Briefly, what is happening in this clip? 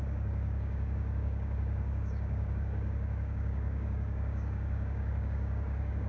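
Steady low mechanical hum, like an engine running at constant speed, with no change in pitch or level. A few faint, short high chirps come now and then over it.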